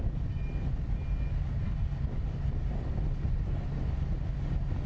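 Steady low rumble of wind buffeting the microphone, mixed with the running engine of a camera vehicle moving at racing speed.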